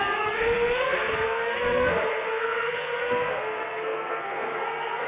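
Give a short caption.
2009 Formula One cars' 2.4-litre V8 engines at high revs, the note climbing in pitch in several long sweeps as they accelerate through the gears.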